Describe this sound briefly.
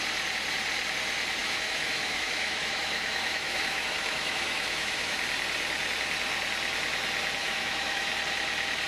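Band sawmill cutting lengthwise through a teak log: the blade running in the wood over the saw's drive, a continuous steady noise with a steady high tone in it.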